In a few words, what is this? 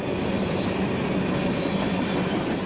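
train horn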